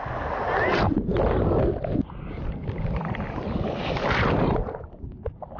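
Strong sea surf churning and splashing around a camera held at water level. There are loud rushes of water about a second in and again after four seconds.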